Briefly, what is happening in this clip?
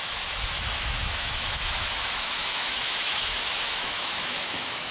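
Steam hissing steadily from the DB class 23 steam locomotive 23 042.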